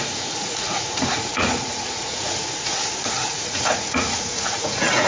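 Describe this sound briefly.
A spatula scraping and knocking against a nonstick frying pan as a thick onion-tomato masala is stirred and fried, with a light sizzle underneath. The scrapes come irregularly, in bunches of several quick strokes. This is the bhuna stage, the dabeli filling frying after its dry spice mix has gone in.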